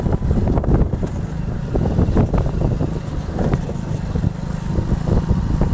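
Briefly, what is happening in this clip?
Road vehicle on the move: a loud, steady low rumble of engine and road noise, with frequent irregular knocks and rattles.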